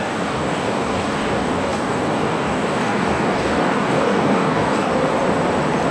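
Steady outdoor background hiss with a faint high-pitched whine, and a couple of faint clicks about two seconds in.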